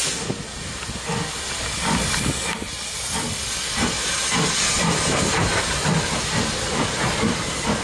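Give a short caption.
Oxy-acetylene cutting torch hissing steadily as it cuts steel.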